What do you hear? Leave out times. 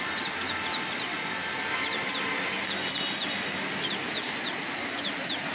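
Small birds chirping: short, quick, high calls that slide downward, coming in groups of two or three again and again over a steady outdoor background hum.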